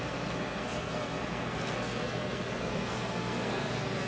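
Steady low hum with an even hiss over it, the constant noise of a running machine such as a fan.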